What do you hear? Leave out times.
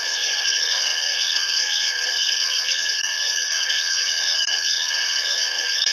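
Dense night chorus of insects: several unbroken high-pitched trills layered together, one of them pulsing rapidly.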